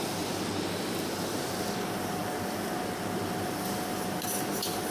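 Steady hiss of a gas burner and water heating in an aluminium saucepan, with a faint steady whine. A few light metallic clinks come near the start and about four and a half seconds in.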